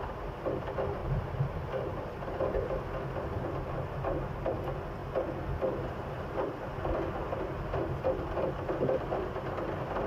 Soundscapes > Nature
Rain outside the window
the sound of rain and thunder outside the window #02:20 thunder
rain, raindrops, raining, thunder